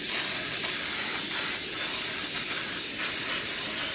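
Aerosol can of Baker's Joy baking spray hissing in one long, steady spray into a Bundt cake pan, coating it so the cake won't stick.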